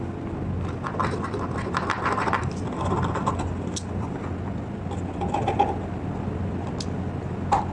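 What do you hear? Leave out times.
A utility-knife blade and a hand file scraping a small brass cross.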